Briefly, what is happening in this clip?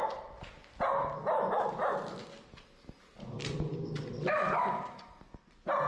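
Mother dog barking and growling in repeated bouts, the later ones longer and lower, warning off an intruder approaching her nest of newborn puppies.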